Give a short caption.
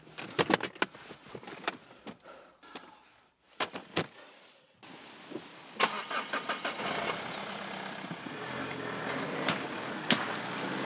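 A few sharp clicks and knocks inside a car.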